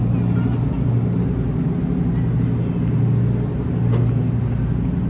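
A large engine running steadily close by: a low drone that swells and eases every second or so.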